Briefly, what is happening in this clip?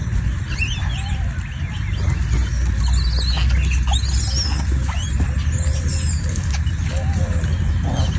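Wild birds calling.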